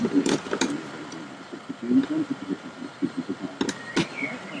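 Sharp clicks and taps of a screwdriver and small screws against an HP G61 laptop's plastic case during disassembly: three in quick succession in the first second, then two more about four seconds in.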